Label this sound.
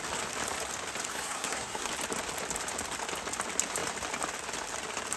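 rain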